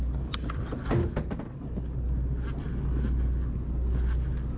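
Sport fishing boat's engine running with a steady low drone, with a couple of sharp knocks about half a second and a second in.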